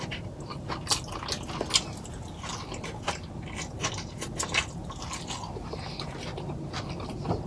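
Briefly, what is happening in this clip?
A person chewing and eating pad thai noodles, faint wet chewing with many small scattered smacks and clicks.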